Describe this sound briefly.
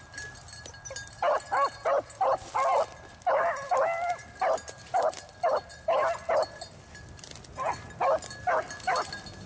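Beagles baying in runs of quick, high yelping barks, the cry of hounds running a rabbit's track.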